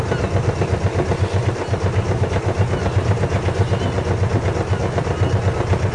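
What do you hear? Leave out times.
Sailing yacht's engine running at a steady, low, rapid pulse while motoring.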